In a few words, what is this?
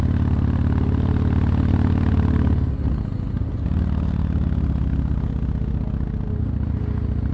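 motorcycle engine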